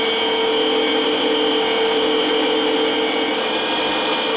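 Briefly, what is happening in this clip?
Baby Breeza steamer-blender's motor blending freshly steamed sweet potato into puree, a loud, steady whine.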